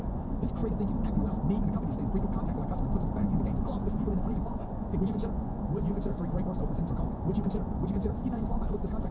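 Steady road and tyre noise of a car driving, heard inside the cabin, with faint ticks and rattles over the low rumble.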